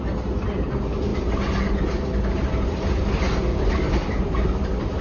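Cabin noise inside a moving 2009 New Flyer DE60LFR articulated bus, driven by a Cummins ISL diesel with an Allison EP50 parallel hybrid drive: a steady low rumble of engine, drivetrain and road, with short rattles from the body and fittings.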